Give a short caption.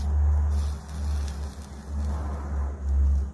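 Soldering iron melting solder onto a wire splice.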